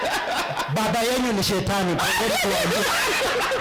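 Men laughing and chuckling loudly into handheld microphones, mixed with snatches of speech.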